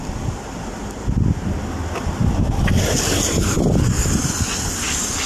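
A car passing close by on a wet road, its tyre hiss building to a peak about three and a half seconds in, over wind rumbling on the microphone.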